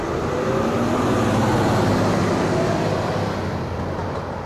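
Road traffic passing close by: a van and cars drive past, the noise swelling to a peak about two seconds in and then easing off.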